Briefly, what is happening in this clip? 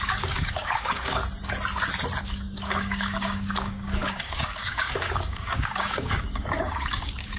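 Irregular splashing and sloshing of water in a sink as hands scoop water over a baby monkey and scrub its fur.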